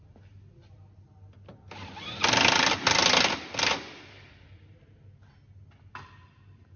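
Power impact driver run in three short bursts about one and a half to three and a half seconds in, nipping up the new suspension arm's bolts. A few light clicks and knocks of tools come before and after.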